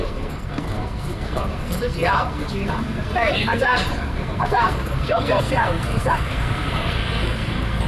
八德棒壘場, Bade Dist., Taoyuan City - Playing softball
Next to the stadium, Playing softball, Traffic sound